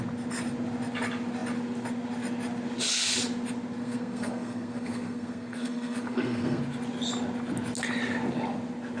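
Felt-tip Sharpie marker writing on paper: faint, uneven scratchy strokes as words are written, with a brief louder hiss about three seconds in.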